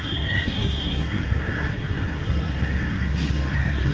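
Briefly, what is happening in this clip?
Birds calling repeatedly, in short harsh crow-like calls with bursts of higher chatter, over a steady low rumble.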